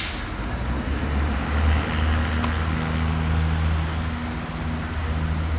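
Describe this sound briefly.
Piper PA-28-140 Cherokee Cruiser's four-cylinder Lycoming piston engine and propeller running steadily at low power.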